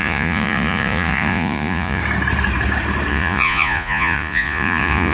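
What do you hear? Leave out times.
Heavy truck's diesel engine running at a low, steady speed.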